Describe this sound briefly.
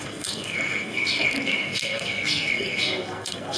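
Crunching and chewing of a crispy fried chicken drumstick, with several sharp crunches.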